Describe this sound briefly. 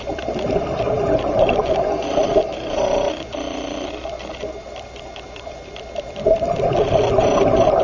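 Scuba diver's regulator breathing underwater.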